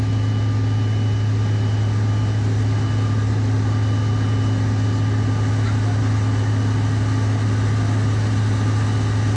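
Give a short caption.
Cabin noise of a Bombardier CRJ900 climbing after takeoff: the steady drone of its rear-mounted GE CF34 turbofans and the rushing air, with a strong low hum and faint steady whines above it.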